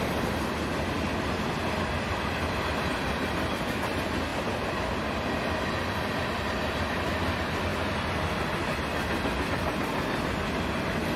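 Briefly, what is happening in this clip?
Florida East Coast freight train's cars rolling past, a steady, unbroken noise of steel wheels on rails.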